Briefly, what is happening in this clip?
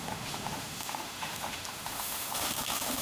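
Light rain falling on grass and leaves.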